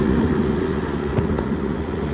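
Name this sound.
vehicle engine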